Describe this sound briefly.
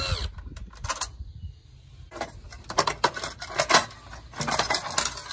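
Cordless drill-driver backing out a screw from the printer's frame.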